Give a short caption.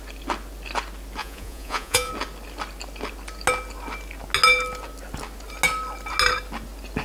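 Metal spoon clinking against a glass bowl, several taps ringing on briefly, mixed with close chewing of a mouthful of food.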